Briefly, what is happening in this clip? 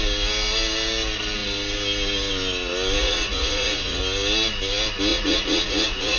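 Small two-stroke trail motorcycle engines revving, the pitch sweeping up and dropping back again and again as they are ridden up a dirt climb through the gears, with a steady rushing noise over them.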